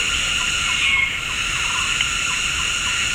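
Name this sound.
cicadas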